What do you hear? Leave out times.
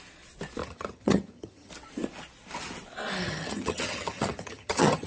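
Small cardboard cosmetic boxes and product tubes being handled and set down one by one in a storage box: irregular knocks and taps with some rustling and crinkling of packaging.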